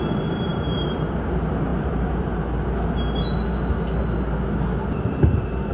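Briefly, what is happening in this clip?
Airport Railroad commuter train running through a tunnel, heard from inside the car: a steady rumble of wheels and traction motors with a high steady tone.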